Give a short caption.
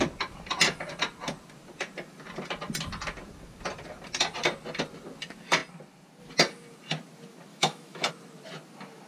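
Hand ratchet clicking in short runs as a transmission mount bolt is turned, with metal-on-metal clinks of the tool in the engine bay.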